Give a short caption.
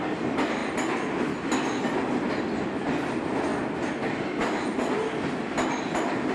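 Pullman-Standard R46 subway cars pulling out of the station and running past on the rails.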